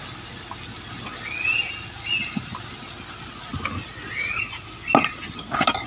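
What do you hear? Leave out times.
A steel pan gripper clinking against the handle of an iron kadai as the pan is lifted off the stove.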